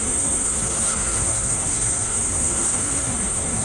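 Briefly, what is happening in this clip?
A steady, high-pitched chorus of insects that shifts slightly in pitch a couple of times.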